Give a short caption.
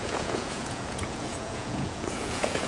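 Steady background hiss with scissors snipping hair now and then.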